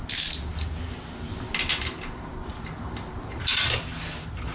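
A few short metallic clinks of a wrench on the minibike's rear axle nut and chain adjuster as the chain is tightened: one about a third of a second in, one near two seconds, a louder pair near four seconds, and one just before the end.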